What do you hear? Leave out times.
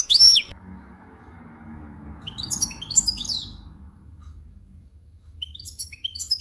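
European goldfinch singing.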